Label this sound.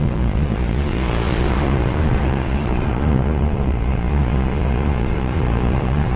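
road traffic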